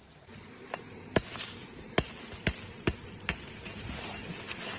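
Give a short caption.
Sharp cracks and crunching as stones are lifted off hot coals and a baked clay crust is broken open by hand, over the steady rush of a small creek waterfall.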